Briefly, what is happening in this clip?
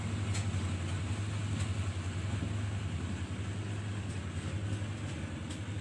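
SRT diesel-electric locomotive D.4512 with its engine running, a steady low throb.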